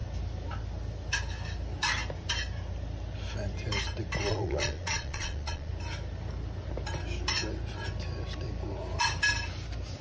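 Fresh-picked tomatoes, cucumbers and yellow squash being handled in a clear bowl: a string of short clicks and knocks as the vegetables bump against each other and the bowl's rim, with two louder knocks about two-thirds of the way through. A low steady hum runs underneath.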